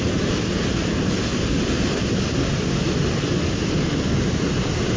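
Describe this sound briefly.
Steady rushing of river water, with wind buffeting the microphone.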